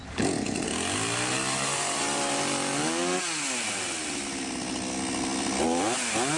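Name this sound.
chainsaw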